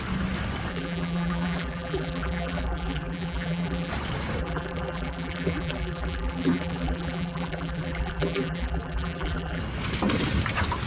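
Water lapping against a small boat's hull under a steady wash of wind and water noise, with a faint low hum now and then. A few small knocks or splashes stand out, with a cluster of them near the end.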